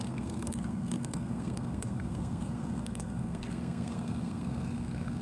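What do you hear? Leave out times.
A steady low mechanical hum, with scattered faint clicks as cats eat from small dishes.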